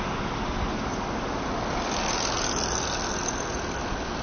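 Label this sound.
jet airliner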